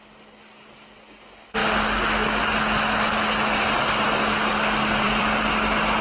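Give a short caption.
Noise on board a ship under way.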